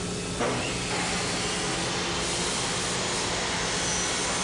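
Custom-built cut-to-length machine starting suddenly about half a second in and running steadily with a loud hiss-like noise as it cuts a sheet of oak plywood to length for a drum shell.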